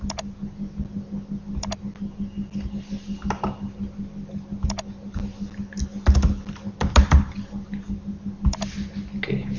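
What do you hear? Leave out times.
Computer keyboard keystrokes and mouse clicks, scattered.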